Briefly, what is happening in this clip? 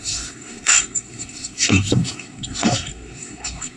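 A seasoning bottle and other kitchen items handled on a countertop.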